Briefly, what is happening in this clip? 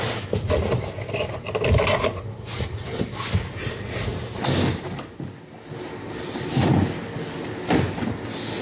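A 1969 VW Beetle front seat being unlocked from its floor rails and slid out: intermittent metal clunks, clicks and scraping of the seat runners.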